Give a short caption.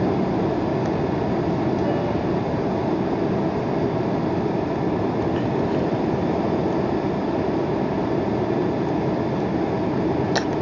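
Steady cabin noise of a jet airliner on its landing approach: engine and airflow noise heard from a window seat over the wing.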